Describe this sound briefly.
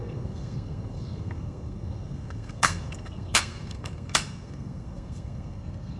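Sharp clacks of a ceremonial rifle-inspection drill, the rifle handled and struck with crisp precision, mostly in quick groups of two or three.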